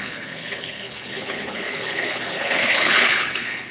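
Battery-powered TrackMaster Thomas toy engine running on plastic track: its small motor whirs steadily and the wheels rattle along the rails. The noise grows louder for a moment about two and a half seconds in.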